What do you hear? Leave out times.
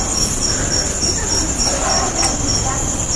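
Crickets trilling at night: one continuous, high, rapidly pulsed trill, faint and unbroken.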